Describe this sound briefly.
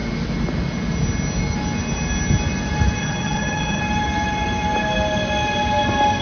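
TreNord electric commuter train running past along the platform: a steady rumble of wheels on the rails.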